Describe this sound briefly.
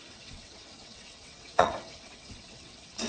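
Seasoned ground turkey sizzling as it goes into a hot frying pan.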